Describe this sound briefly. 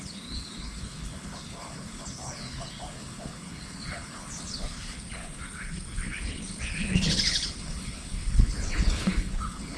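Birds calling.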